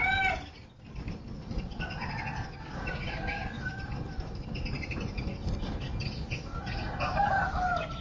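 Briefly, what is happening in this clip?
Chickens calling on and off.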